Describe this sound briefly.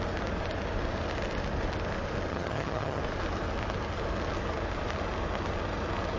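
Heavy trucks, Volvo FH and Scania tractor units, running in a slow queue: a steady, unbroken diesel rumble with no revving.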